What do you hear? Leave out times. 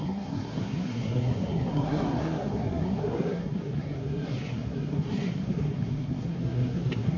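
Steady engine and road noise from a vehicle riding through light town traffic, with motorcycles around it. Early on, a passing engine's pitch falls.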